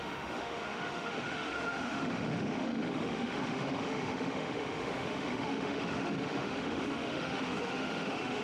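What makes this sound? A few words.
train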